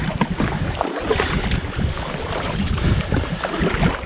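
Kayak paddles dipping and splashing in calm sea water, over a low rumble of wind on the microphone.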